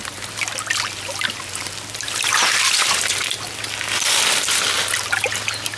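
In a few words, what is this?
water splashing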